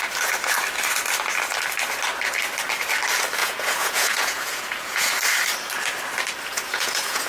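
Paper and card stock rustling and crinkling in the hands, with irregular small clicks and crackles, as handwritten paper cards are sorted through to find one.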